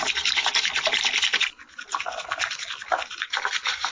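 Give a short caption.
Matcha powder and liquid being whisked by hand in a glass bowl.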